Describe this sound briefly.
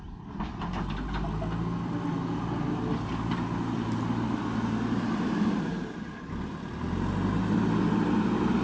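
JCB 3DX backhoe loader's four-cylinder diesel engine running under load, its revs rising and falling as the machine drives and works. The sound dips briefly several times.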